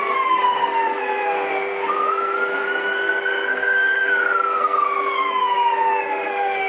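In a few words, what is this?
siren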